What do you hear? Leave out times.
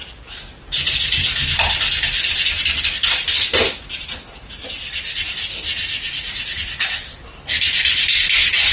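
Felt-tip marker rubbing on paper in quick back-and-forth strokes while colouring in. It comes in several stretches.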